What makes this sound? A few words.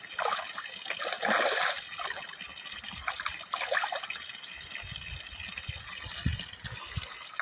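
water splash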